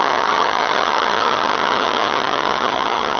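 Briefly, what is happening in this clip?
Aquatus Prime combination car wash running its touchless programme.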